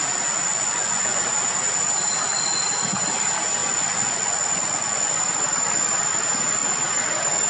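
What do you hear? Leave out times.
Steady chorus of insects in the surrounding forest: one continuous high-pitched buzz over an even hiss, unchanging throughout.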